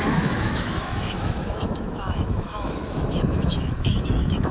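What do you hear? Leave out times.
Twin electric ducted fans of a large scale RC F-18 jet passing by.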